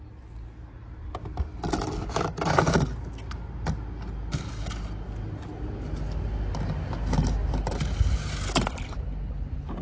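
Handling noise of a plastic toy bulldozer: clicks, rattles and light scrapes as it is turned in the hand and set down on a ramp, coming in clusters, busiest about one and a half seconds in and again near the end.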